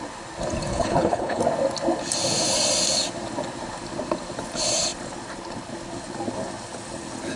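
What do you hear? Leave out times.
Scuba diver breathing through a demand regulator underwater.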